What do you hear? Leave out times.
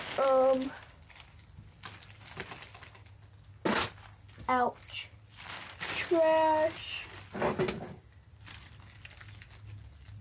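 Black plastic trash bag crinkling and rustling as it is handled.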